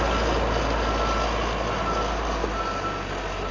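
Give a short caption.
Backhoe loader's diesel engine running as it pushes snow.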